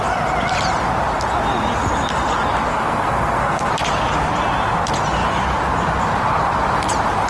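Outdoor football pitch sound through a phone microphone: steady wind noise with distant players' shouts and a few short, sharp knocks.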